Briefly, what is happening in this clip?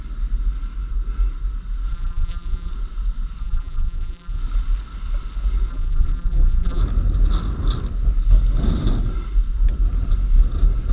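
Wind buffeting the microphone as a steady low rumble, with water splashing close by on open sea.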